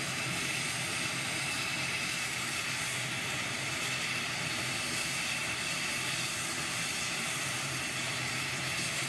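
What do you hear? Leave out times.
ATR 72-600 turboprop engines running steadily on the ground, a constant high whine over a low drone.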